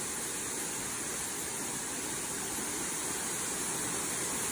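Waterfall falling steadily into its plunge pool: an even, unbroken rush of water.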